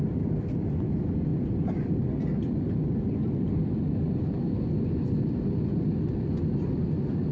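Steady cabin noise of an Airbus A320neo in flight, heard from a window seat over the wing: a constant low rush of airflow and its Pratt & Whitney PW1100G geared turbofan engines.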